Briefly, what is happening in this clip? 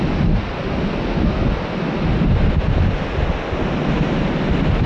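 Wind buffeting the microphone in irregular gusts, over the steady wash of sea surf breaking on rocks at the foot of the cliffs.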